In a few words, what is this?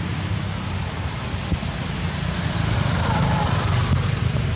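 background noise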